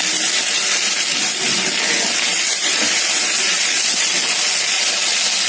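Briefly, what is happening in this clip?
Sliced onions sizzling loudly in hot oil in a kadai, stirred with a spatula, a steady dense hiss of frying.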